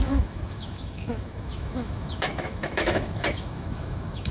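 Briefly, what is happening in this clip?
Sharp, irregular clicks and taps as green cardamom pods are dropped into a small mortar.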